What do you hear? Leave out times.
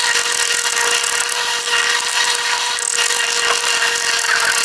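Hobby knife scraping the graphite core of a pencil in short, irregular scratchy strokes, over a steady hum.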